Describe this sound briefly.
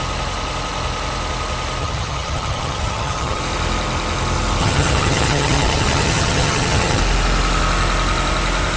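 Toyota Sera's 1.5-litre 16-valve EFI inline-four idling steadily with the hood open.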